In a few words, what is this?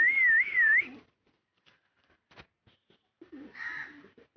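whistle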